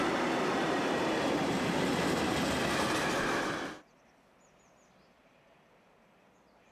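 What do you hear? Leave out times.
Freight train wagons rolling past at speed: a steady loud rumble and clatter of wheels on the rails.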